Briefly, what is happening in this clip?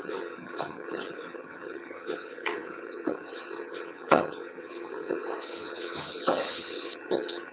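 Capsicum and onion masala sizzling in a hot nonstick kadai with a splash of water added, while a wooden spatula stirs it, scraping and knocking against the pan.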